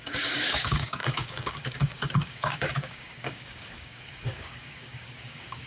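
Typing on a computer keyboard: quick runs of key clicks for about three seconds, then a few scattered clicks.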